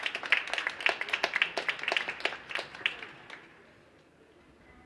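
Audience applauding in an ice rink, a thin crowd whose separate hand claps stand out, dying away about four seconds in.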